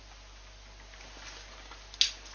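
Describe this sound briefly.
Small metal wire whisk beating a thick sauce in a plastic jug: a fast, dense rattle of the wires against the jug.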